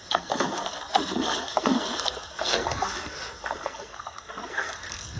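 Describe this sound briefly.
A hooked carp splashing at the water's surface as it is played in, in irregular bursts.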